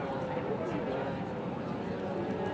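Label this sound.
outboard motor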